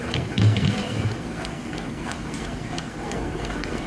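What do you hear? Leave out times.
Warmink mantel clock's movement ticking steadily.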